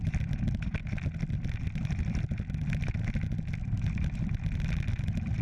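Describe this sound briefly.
Mountain bike rattling and clattering over loose rocks on a fast descent, with many small knocks and a steady buzz, under heavy wind rumble on the bike-mounted camera's microphone.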